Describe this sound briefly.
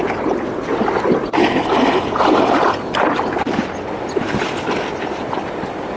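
Water splashing as a person wades through a shallow river, a run of irregular splashes over a steady rush of water.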